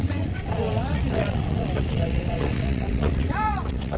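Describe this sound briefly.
Several people's voices talking and calling out here and there, over a steady low rumble.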